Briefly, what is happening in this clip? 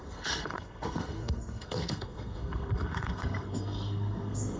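GEC CS/78/Q ceiling fan running with a steady low hum and irregular clicks and ticks, the bearing noise this fan has always had.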